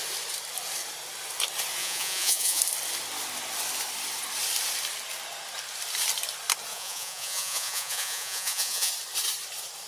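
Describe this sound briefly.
Outdoor ambience: a steady high hiss that swells and fades, with scattered sharp clicks and a faint low hum underneath.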